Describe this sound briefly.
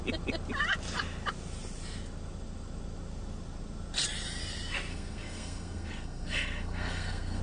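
Steady low rumble of an idling car engine, with a few short knocks and rustles scattered through it.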